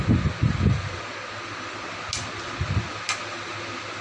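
A spoon handling chopped green chili on a ceramic plate: several low bumps in the first second, then two sharp clicks of the spoon against the plate, over steady background noise.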